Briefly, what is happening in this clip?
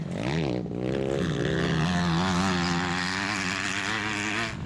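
Motocross bike engine revving up and easing off over and over as it rides the track, its pitch rising and falling.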